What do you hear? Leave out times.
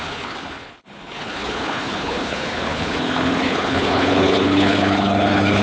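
Bayliner 192's 3.0-litre 135 hp MerCruiser sterndrive engine running at speed on the water, heard from the shore.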